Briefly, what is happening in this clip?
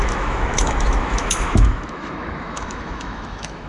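Metal climbing hardware on a tree climber's harness clicking and clinking as he moves on his rope, over a steady rushing noise.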